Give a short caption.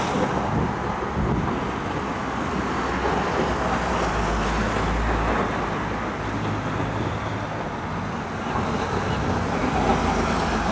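Steady road traffic noise with vehicles passing.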